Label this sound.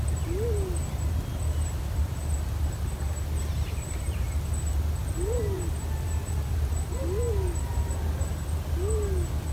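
dove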